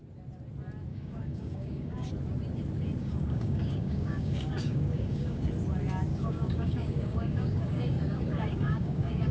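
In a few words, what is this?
voices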